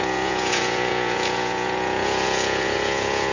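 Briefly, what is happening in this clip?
Backpack brush cutter's petrol engine running at high speed while its spinning cutting head goes through grass and weeds.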